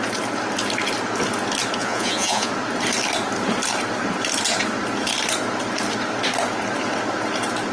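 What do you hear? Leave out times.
Siberian husky chewing a raw chicken back from a stainless steel bowl: irregular sharp crunches and clicks as the bones crack and its teeth and the meat knock against the bowl.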